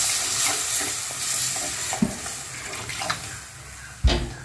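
Hot spice masala sizzling as water is poured in, the sizzle loudest at first and dying down over a second or two, while a steel spoon stirs and scrapes the pan. One sharp knock near the end.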